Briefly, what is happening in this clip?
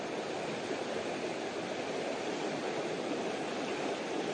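Fast-flowing river rushing over rocks and shallow rapids: a steady rush of water with no let-up.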